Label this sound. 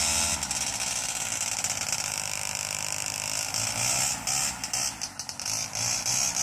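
paramotor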